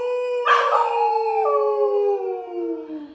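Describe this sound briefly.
A small dog howling along with a man who sings long, drawn-out notes, in three long phrases that each slide slowly down in pitch.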